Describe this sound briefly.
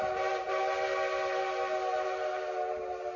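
Steam whistle of 1907 Baldwin 0-6-0 steam locomotive No. 58, sounding one long blast of several notes at once.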